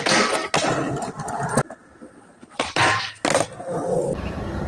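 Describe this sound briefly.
Skateboard wheels rolling on smooth concrete, broken again and again by sharp wooden clacks of the tail popping and the board landing as tricks are done. The rolling cuts off abruptly several times, leaving near silence between tricks.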